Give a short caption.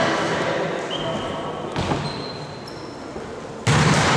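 Volleyball being played.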